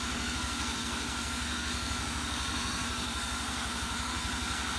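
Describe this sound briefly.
Vertical band sawmill running steadily while a bark-covered log is fed through the blade: a constant mechanical drone with several steady tones over a hiss, holding the same level throughout.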